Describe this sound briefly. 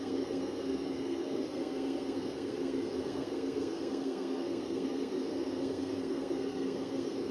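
Electric vacuum cleaner running steadily: an unchanging motor hum over a constant rushing noise.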